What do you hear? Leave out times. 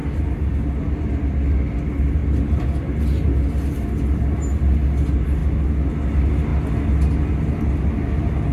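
Class 385 electric multiple unit running at a steady speed, heard from inside the carriage: a loud, steady low rumble of the running gear and traction motors with a constant hum that neither rises nor falls.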